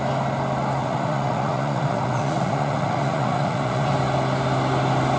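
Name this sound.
dump truck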